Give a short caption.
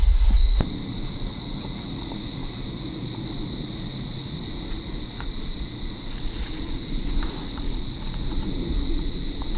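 Insects trilling steadily at a single high pitch.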